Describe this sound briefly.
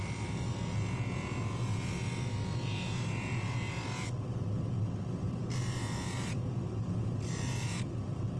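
Bench polishing motor running steadily with a buffing wheel, while a silver pocket-watch case is pressed against the wheel in repeated passes, giving a rubbing sound that comes and goes on top of the motor's hum.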